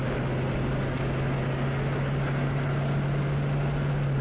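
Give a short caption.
Road and engine noise inside a car's cabin at highway speed, a steady rumble and hiss.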